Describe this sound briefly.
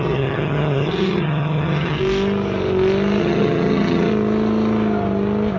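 Pickup truck engine held at high revs during a burnout, rear tyres spinning on pavement.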